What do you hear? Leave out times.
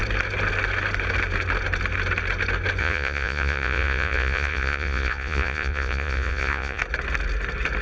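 Manco Helix 150 go-kart's 150cc engine running under way, heard close up from on board.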